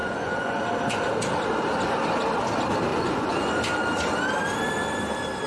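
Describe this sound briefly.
Tatra KT4D articulated tram passing close by: rolling noise that builds to a peak mid-way and fades.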